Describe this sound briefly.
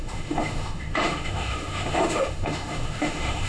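Wooden spatula stirring besan into hot ghee in a nonstick pan: scraping over the pan with a few short knocks against it.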